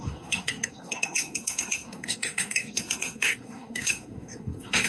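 A spoon clinking and scraping against a small bowl as thick seasoning sauce is scraped out into a pot: a quick run of sharp clicks, about four a second, then two more single clicks near the end.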